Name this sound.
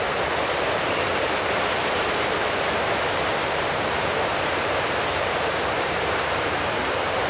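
pool ambience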